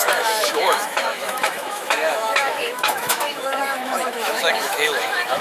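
Spectators chatting in the stands, several voices talking over one another, with a few sharp clicks or taps.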